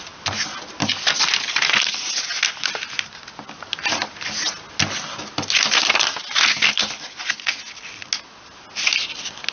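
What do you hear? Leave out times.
A square of origami paper being folded and creased by hand: irregular rustling and crinkling in bursts, with short, sharp strokes as the folds are pressed down.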